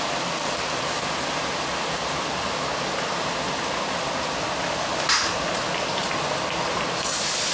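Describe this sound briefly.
Frying pan of beef rouladen sizzling in their braising liquid on the hob: a steady hiss with small crackles and pops.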